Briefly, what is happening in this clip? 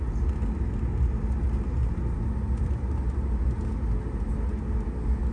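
Cabin noise of a Boeing 737 MAX 8 taxiing, heard inside the cabin: a steady low rumble from its CFM LEAP-1B engines at idle and its wheels rolling over the taxiway.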